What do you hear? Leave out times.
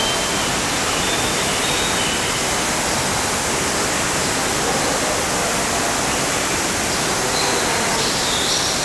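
Steady rush of falling water, with a few faint high chirps now and then.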